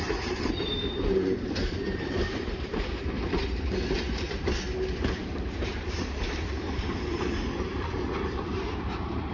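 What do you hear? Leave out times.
Steam-hauled heritage passenger train rolling past at low speed: steel wheels rumbling steadily and clicking over the rail joints as the coaches and caboose go by.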